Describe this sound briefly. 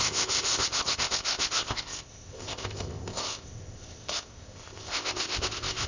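Rapid, steady rubbing strokes on a coconut shell being scrubbed and polished to a gloss, with a few short pauses.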